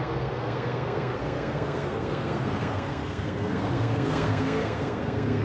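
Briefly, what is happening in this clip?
A pack of dirt-track race cars racing, their V8 engines running hard in one continuous mix, with the pitch rising and falling as the cars come through the turns and past.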